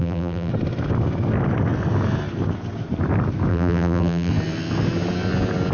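A horse cantering and jumping on a sand arena, its muffled hoofbeats under heavy wind noise on the microphone. From about three and a half seconds in, a steady engine drone joins.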